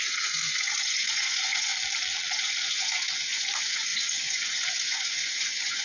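Chopped garlic sizzling in hot oil in an aluminium kadai: a steady hiss with scattered small pops and crackles, starting as the garlic goes into the oil.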